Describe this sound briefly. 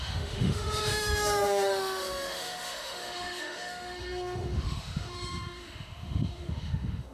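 Electric motor and propeller of a Carbon-Z Scimitar RC flying wing whining as it flies overhead. The pitch slides up and down with each pass.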